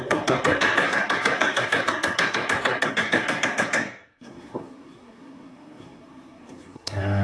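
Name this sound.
wood lathe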